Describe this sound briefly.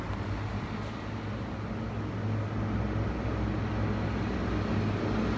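Road traffic passing on a wet road.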